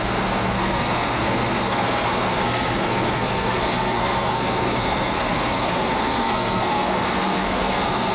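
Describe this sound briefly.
Steady engine drone and tyre and road noise heard inside a car's cabin cruising at highway speed.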